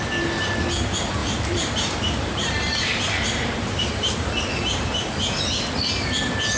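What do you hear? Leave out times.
Steady rain falling.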